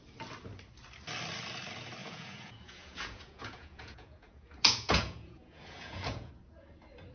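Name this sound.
angle grinder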